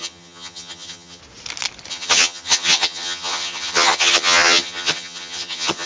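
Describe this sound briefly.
Silver duct tape being pulled off the roll in short, irregular rasping strips and wrapped around a plastic bag, which crinkles as it is handled.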